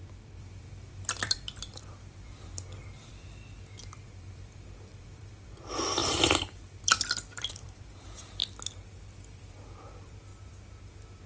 Sound effects > Human sounds and actions
slurp water
drinking water from spoon
slurp, slurping, soup, spoon, water